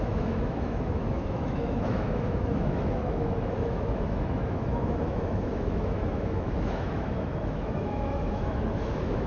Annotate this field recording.
the city, the country & me: february 18, 2012